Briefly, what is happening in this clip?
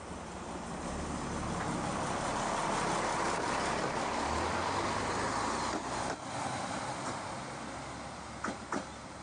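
Akechi 10-type single-car diesel railcar pulling away.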